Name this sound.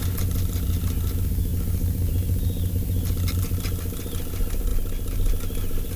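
trolling motor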